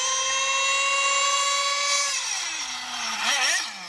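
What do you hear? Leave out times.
Carson Specter 1:8 RC buggy's small nitro engine at high revs.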